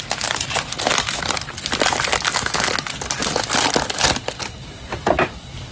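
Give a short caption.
Crinkling of snack packaging handled in short, irregular bursts: a foil-lined granola bar wrapper and a plastic trail-mix bag.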